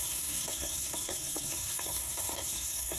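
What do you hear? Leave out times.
Chopped onion sizzling in hot oil with cumin and whole coriander seeds in a frying pan, a steady frying hiss.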